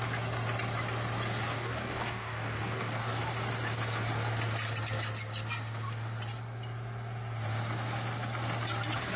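Komatsu D31P bulldozer's diesel engine running steadily under load, with the rattle and clank of its steel tracks and of rocks as the blade pushes a pile of stony soil.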